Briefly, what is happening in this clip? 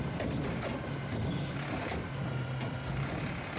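Mack LR Heil Low Rider garbage truck running at the curb, its diesel and hydraulics humming steadily.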